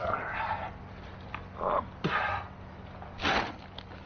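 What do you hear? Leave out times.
A metal setting pipe knocking and scraping a few times against the inside of a steel well casing as the pitless adapter is worked into its seat. A steady low hum runs underneath.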